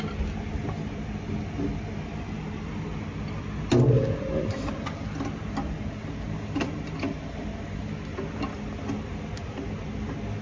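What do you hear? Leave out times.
Small metallic clicks and taps from hand work on a seized coilover's threaded adjuster collar.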